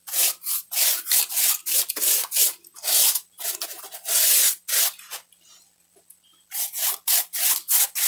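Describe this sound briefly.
Wide paintbrush scrubbing wet paint onto a rough plastered wall, the bristles rasping in quick back-and-forth strokes. The strokes come in runs with short pauses between loads.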